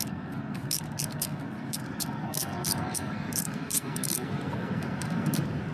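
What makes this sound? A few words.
ratchet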